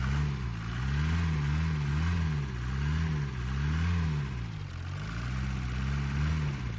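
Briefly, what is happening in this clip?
Mercedes OM615/OM616 four-cylinder diesel idling.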